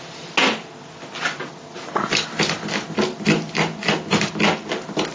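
Metal spoon scraping inside the rib cavity of a raw chicken carcass: one sharp click just under half a second in, then a run of short scrapes at two to three a second. The spoon is scraping out the red tissue along the backbone, which would make chicken stock bitter if left in.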